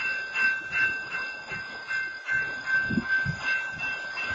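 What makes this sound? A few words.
crossing bell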